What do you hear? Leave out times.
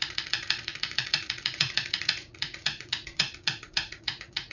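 An IBM Selectric Model 1 electric typewriter being typed on in fast, dense runs of rapid key strikes over the machine's steady motor hum.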